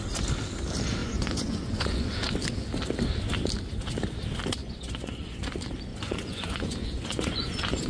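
Footsteps on a paved footpath: short, irregular clicks of shoes over a steady low rumble.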